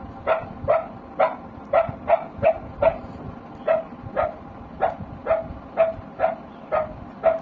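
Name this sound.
dog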